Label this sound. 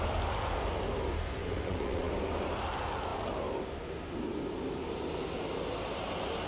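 choir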